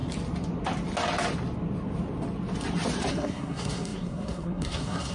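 A few short knocks of hard plastic comic-book grading slabs being handled, set down and picked up, the loudest a little over half a second in, over a steady low hum.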